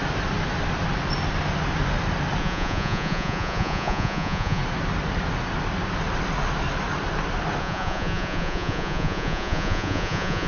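Steady low rumble of street traffic, an even background hum with no distinct events.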